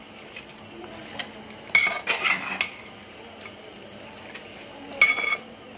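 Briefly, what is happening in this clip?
A metal ladle stirring thick chicken masala in a large metal pot.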